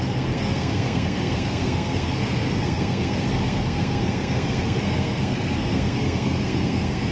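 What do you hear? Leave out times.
Passenger ferry's engines running with a steady low drone and a constant higher whine above it, heard from the open deck.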